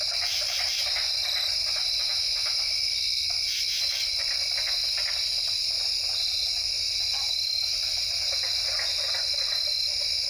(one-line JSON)
{"title": "Wharton State Forst, NJ, USA - Bogs of Friendship, Part One", "date": "2007-07-31 22:04:00", "description": "Katydids and carpenter frogs at the abandoned cranberry bogs of Friendship, NJ, located in Wharton State Forest, New Jersey; the heart of the pine barrens. This is an old recording, but I only recently discovered aporee. Microtrack recorder and AT3032 omnidirectionals", "latitude": "39.74", "longitude": "-74.59", "altitude": "17", "timezone": "America/New_York"}